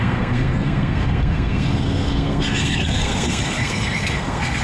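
Steady low rumble of wind and water around a boat. About two and a half seconds in, a fishing reel starts cranking as a hooked fish is reeled in.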